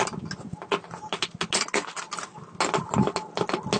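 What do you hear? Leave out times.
Steel tongs clinking and knocking against a steel ingot mold as it is lifted off a freshly cast aluminum ingot: an irregular run of sharp metallic clicks and knocks.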